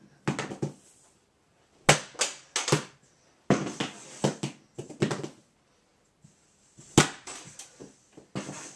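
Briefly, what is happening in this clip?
Hockey pucks being shot with a stick in a small room: dozens of sharp cracks and clatters as stick meets puck and pucks hit the mini net's metal frame, the wall and the floor. The hits come in quick irregular clusters of several, with short gaps between.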